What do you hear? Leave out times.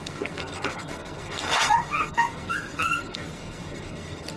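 Small puppy whimpering and yipping.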